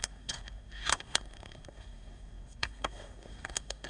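Shotgun shells being pushed one at a time into a shotgun's tube magazine: a series of sharp clicks, coming in pairs about a second in, just before three seconds and near the end.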